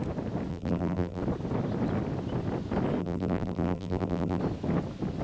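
Wind buffeting the camera microphone: a low, gusting rumble that rises and falls in strength.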